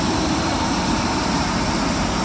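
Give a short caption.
John Deere 644K wheel loader with a front-mounted snowblower working hard through a snowbank: a loud, steady heavy-machine drone from its diesel engine and spinning blower.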